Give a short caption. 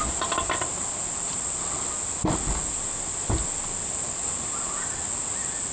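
Scattered sharp metal knocks and clunks as a stripped outboard engine block is tipped onto its side on a workbench and a piston is slid out of its bore.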